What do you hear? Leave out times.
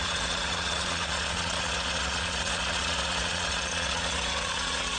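Small Ryobi generator engine, converted to run on propane through a GEET fuel processor, idling steadily.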